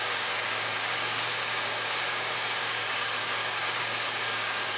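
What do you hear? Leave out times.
2002 Pontiac Grand Prix's 3800 Series II 3.8 L V6 idling with the hood open, with a steady high-pitched whine over the engine note.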